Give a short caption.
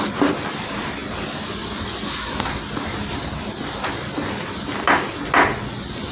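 Scattered light knocks and handling noises, as of objects being picked up and set down.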